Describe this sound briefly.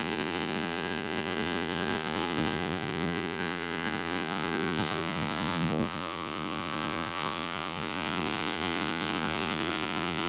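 Diesel engine of a Kato SR250SP rough-terrain crane running and revving up and down as it hoists a steel roof truss, with a few sharp knocks.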